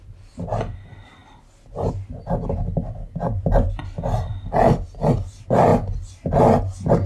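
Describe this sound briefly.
Pencil sketching on watercolour paper: an irregular run of short scratching strokes.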